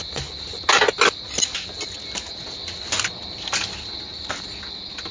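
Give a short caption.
Crickets trilling steadily in the night background, with scattered sharp metallic clinks and knocks from work on the pickup's hitch and bumper mounts.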